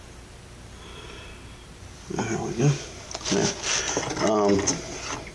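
A man's voice speaking in short bursts over low room tone, starting about two seconds in.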